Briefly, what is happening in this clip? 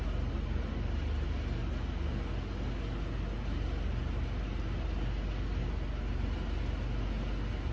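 Parked semi truck's diesel engine idling: a steady low rumble with no change.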